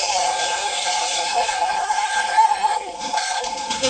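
Whistle of the Peppercorn A1 steam locomotive 60163 Tornado, several notes sounding together as a chime: one long blast of about three seconds, then a short toot.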